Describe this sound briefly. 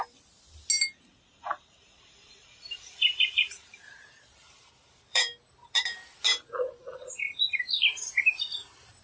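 A metal spoon clinks and taps several times against a glass measuring jug as cocoa powder is added to the sugar inside, with birds chirping faintly in the background.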